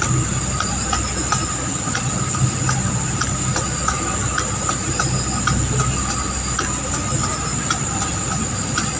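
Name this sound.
ticking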